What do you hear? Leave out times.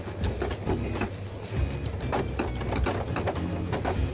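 A silicone spatula stirs and presses a thick coconut barfi dough in a nonstick kadhai, making irregular soft knocks and scrapes against the pan. The dough has cooked down to the stage where it comes away from the sides of the pan.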